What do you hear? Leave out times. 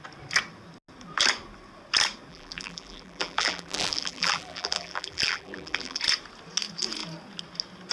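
Green slime being squeezed and poked by fingers.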